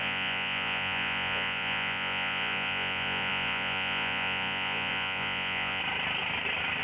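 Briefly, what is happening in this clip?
An engine running steadily over the hiss of water spraying from a fire hose onto a burnt-out boat.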